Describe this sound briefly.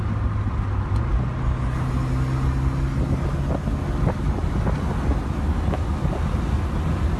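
Ford Sierra Sapphire on the move, heard from inside the cabin: steady engine drone under road and tyre noise.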